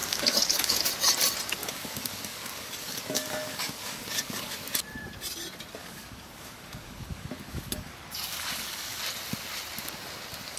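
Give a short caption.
Pumpkin fritters in gram-flour batter frying in hot oil in a steel karahi, sizzling, the sizzle swelling and easing at intervals. A metal spatula scrapes and clicks against the pan as the fritters are turned.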